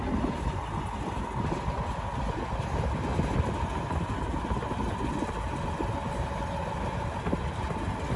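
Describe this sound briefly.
KhTZ T-150K tractor's diesel engine running steadily at low revs as the tractor creeps down the ramps off a lowboy trailer, with a steady whine running above the engine note.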